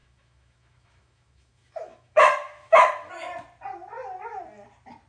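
A dog, quiet at first, gives two loud barks about half a second apart, starting about two seconds in, then a whining, howl-like cry that wavers up and down in pitch for about a second and a half.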